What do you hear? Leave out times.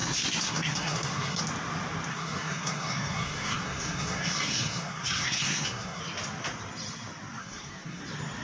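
Water running from a tap and splashing as hands scoop it onto a face, with a few louder splashes along the way.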